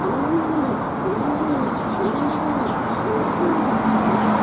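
A pigeon cooing: a low coo repeated about once a second, each note rising and then falling in pitch. A few faint, high chirps from a small bird come about three and a half seconds in.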